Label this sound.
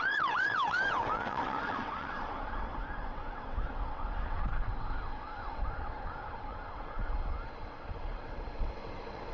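ambulance siren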